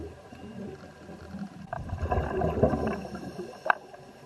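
Underwater bubbling and gurgling in uneven surges, typical of a scuba diver's exhaled bubbles heard through the camera underwater, with two short sharp clicks about two seconds apart.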